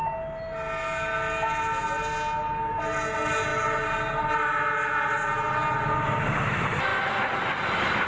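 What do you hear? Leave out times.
Horns of KAI GE CC206 diesel-electric locomotives sounding the Semboyan 35 signal, the driver's horn call on departure or approach.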